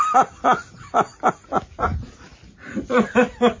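People laughing heartily: a string of short ha-ha pulses that lulls briefly about two and a half seconds in and then picks up again.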